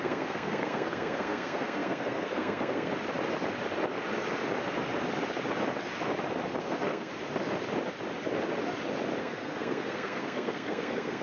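Steady rushing of stormwater flowing along a flooded road, with cars driving through the water.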